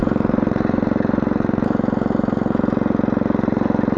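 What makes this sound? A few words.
tiller engine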